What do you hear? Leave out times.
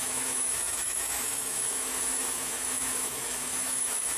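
Power tool spinning a wire wheel brush that scrubs rust off small steel toy-tricycle parts: a steady motor whine with a scratchy hiss.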